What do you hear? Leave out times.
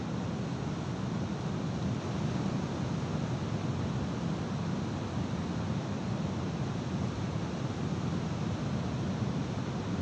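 Muddy floodwater rushing steadily through a channel of rocks and boulders, a constant loud rush with no breaks.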